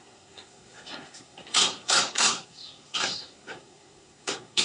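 Hard plastic clicks and knocks from a Nerf Fortnite SP-L blaster being handled as its barrel attachment is fitted onto and pulled off the muzzle: three sharp clicks close together about two seconds in, then a few more near the end.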